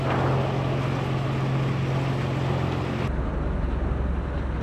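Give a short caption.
Engine of a Mekong river passenger boat running steadily, a low drone over the rush of water and wind.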